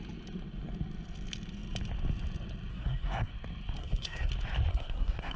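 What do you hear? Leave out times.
Underwater sound of a 4-inch Keene gold dredge working bedrock cracks with its water-blaster attachment: a steady low rumble, peppered with many sharp clicks and knocks of gravel and stones knocking against rock and the suction nozzle.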